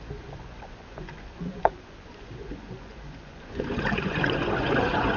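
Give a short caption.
Scuba diver's breathing heard underwater.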